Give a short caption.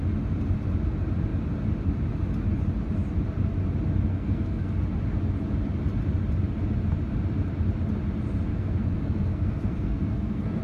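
Steady in-cabin noise of an Airbus A319 in flight: a low drone with a hum under it and a hiss above.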